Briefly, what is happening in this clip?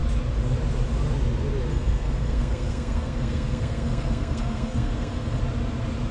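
Passenger train running, heard from inside a sleeper coach: a steady low rumble of wheels on the track.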